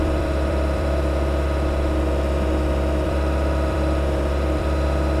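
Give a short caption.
Mecalac 6MCR compact tracked excavator's diesel engine running at a steady, unchanging pitch while the machine works slowly on the dirt in loader mode.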